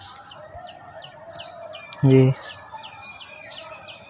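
Small birds chirping repeatedly in the background: short falling chirps, about three a second.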